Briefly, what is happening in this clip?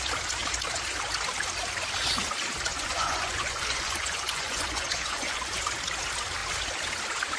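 Steady trickle of a shallow stream, with small sharp clicks and smacks of chewing close to the microphone.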